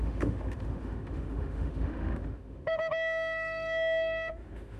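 Wind and boat noise on the open deck, with a few light clicks. About three seconds in, a loud, steady, single-pitched tone like a buzzer sounds for about a second and a half, then cuts off sharply.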